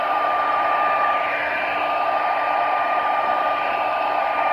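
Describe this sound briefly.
Hair dryer on its cool setting blowing steadily.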